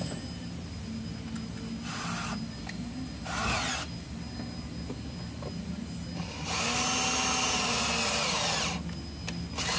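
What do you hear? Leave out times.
Cordless drill boring a hole into the intake coupler just ahead of the throttle body for a vacuum fitting. A couple of short bursts come first.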